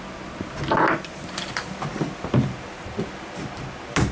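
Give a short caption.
Tub drain wrench and hand tool clacking against the chrome tub drain as the drain is tightened into the bathtub.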